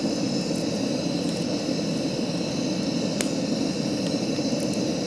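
Portable gas camping stove burner running steadily under a kettle: an even, low hiss. A few faint clicks come over it.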